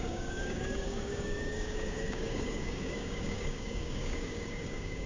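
Rental go-kart accelerating out of a corner, heard from on board: a whine that climbs slowly in pitch and then levels off, over a heavy steady rumble of wind and tyre noise.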